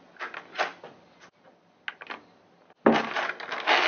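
A Funko Pop's cardboard box and clear plastic tray being handled. A few short scrapes and rustles, a couple of small clicks just after two seconds in, then loud crackling of the plastic tray from about three seconds in.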